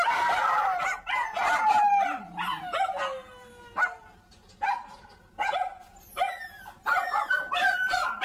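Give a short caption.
Dog yelping and howling in distress while a cougar holds and bites it.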